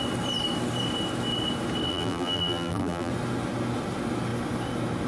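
Door-closing warning beeps of a Sydney Trains Waratah (A set) electric train: a rapid run of high beeps, about three a second, that stops as the doors shut with a single knock about two and a half seconds in, over the steady hum of the standing train.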